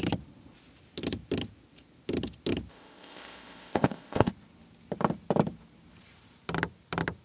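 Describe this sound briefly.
Porsche 911 GT3 front trunk being handled: sharp clicks and thunks from the lid and latch.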